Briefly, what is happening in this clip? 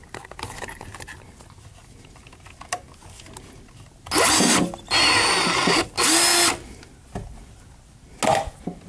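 Hand-held power drill working into a van's wall panel in three bursts.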